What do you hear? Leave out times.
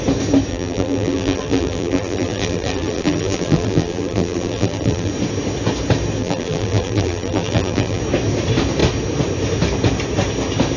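Train running along the track, heard from on board: a steady rumble with the wheels clicking over the rail joints.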